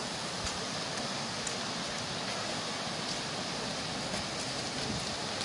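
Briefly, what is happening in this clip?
Steady rush of a stream running over rocks, an even hiss.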